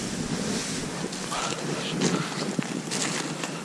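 Wind buffeting the microphone, with rustling of a jacket close to it and a few light clicks.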